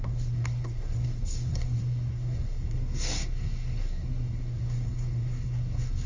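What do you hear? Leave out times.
Pen writing on paper: a run of short, light scratching strokes as words are written out by hand.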